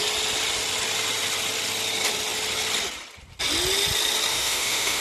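Parkside PHSL 900 A1 900-watt electric long-reach hedge trimmer running steadily. About three seconds in it is released and winds down, then switched on again half a second later, its pitch rising as the motor spins back up.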